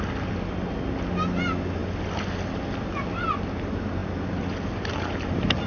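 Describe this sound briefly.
Harbour water lapping under a steady low engine hum.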